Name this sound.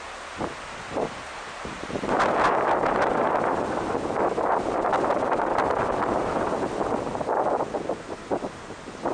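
wind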